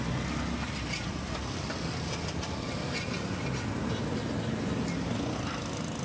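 Street traffic noise: motor vehicles running close by in a steady low rumble, with a few faint clicks and clatters.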